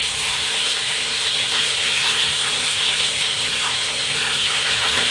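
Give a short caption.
Tempeh slabs deep-frying in hot oil in a wok, a steady bubbling sizzle.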